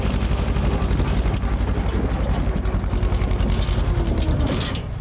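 Small Same tractor's diesel engine running as it pulls a trailer loaded with river stones across gravel. The low engine note drops away about four and a half seconds in.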